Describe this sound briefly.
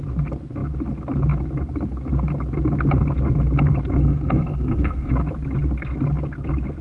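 Small waves lapping and splashing against a plastic Hobie kayak hull, with a steady low wind rumble on the microphone.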